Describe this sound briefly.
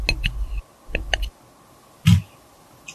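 Melted lipstick poured from a small glass beaker into a metal lipstick mold.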